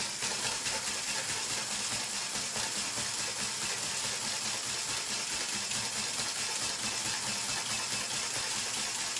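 Cordless drill starting up and running at a steady speed, driving a shake table's platform back and forth so the table and model rattle.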